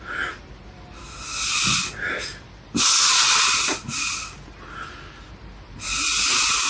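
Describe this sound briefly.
Breath blown through a drinking straw in short puffs, pushing watery black paint into branch shapes.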